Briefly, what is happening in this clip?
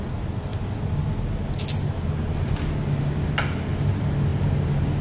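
A few small sharp metal clicks from a hex key and screws being worked into a pump's metal mounting bracket.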